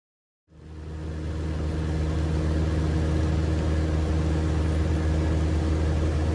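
Steady drone of a light single-engine propeller plane's piston engine in cruise flight, fading in about a second in.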